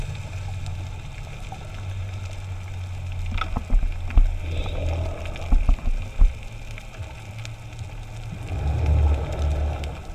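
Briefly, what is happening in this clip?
Muffled underwater sound picked up by a camera in a waterproof housing: a steady low rumble with scattered sharp clicks and a few brief swells of water noise as the snorkelers move.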